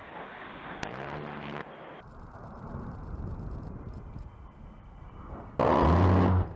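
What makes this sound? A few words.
rotary cannon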